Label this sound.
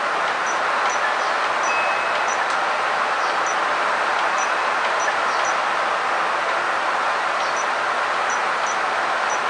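insect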